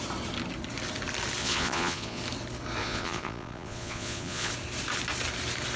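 Handling noise: a few short knocks and rustles as things are picked up and moved about, over a steady low hum.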